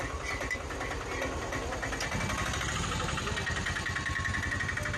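An engine idling close by with a fast, even knocking clatter, which gets louder about two seconds in.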